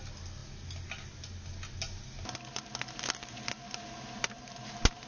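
Whole spices (cardamom pods, cinnamon, star anise, bay leaf, cloves) sizzling and crackling in hot oil and ghee in an open pressure cooker, with scattered sharp pops, the two loudest about four and a half seconds in.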